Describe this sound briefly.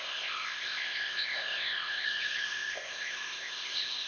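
Bushland chorus of insects and birds.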